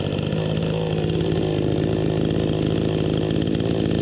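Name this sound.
chainsaw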